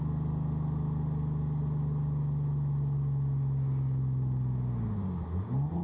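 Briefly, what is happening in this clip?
Audi A4 3.0 quattro's V6 heard at the tailpipe through a custom exhaust while driving.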